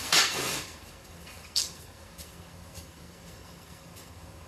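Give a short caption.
Household items being handled and moved during cleaning.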